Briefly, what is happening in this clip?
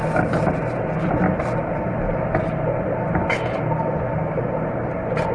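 Steady mechanical hum of a kitchen, under a few light clicks of a metal spoon on a tin as it is scooped into a saucepan.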